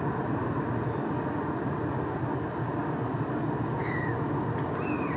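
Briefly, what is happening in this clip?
Steady low drone of a large ship's engines, with birds calling over it.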